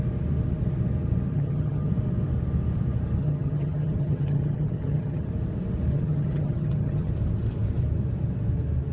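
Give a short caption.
Airbus A330 taxiing and lining up for takeoff, heard inside the cabin: a steady low rumble with the engines' idle whine on top.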